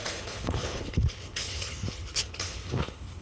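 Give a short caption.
Kitten playing with a crumpled bag on a hard floor: short crinkling rustles.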